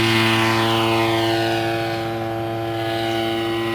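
Radio-controlled model airplane's propeller engine running steadily as the plane takes off and climbs away, a droning buzz with a higher whine that falls in pitch over the first two seconds.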